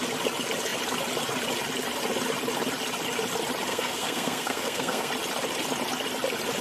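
Shallow stream running over stones, a steady rush of flowing water.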